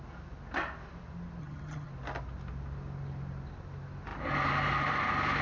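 Homemade leaf shredder powered by a washing-machine motor switched on about three and a half seconds in, then running steadily. Before it starts there is one sharp click and a couple of fainter knocks.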